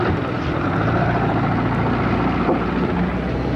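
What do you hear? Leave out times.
Motorboat engine running steadily with the boat underway, a low even hum with wind noise.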